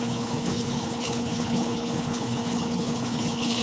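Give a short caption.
Small PC cooling fan fitted with a 3D-printed pressure-boost adapter, running steadily with a constant hum and a thin whine. It is blowing into a plastic bag and working against the bag's back-pressure as it inflates.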